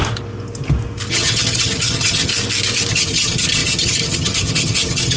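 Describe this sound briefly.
Two sharp knocks of a spice jar set down on the wooden counter.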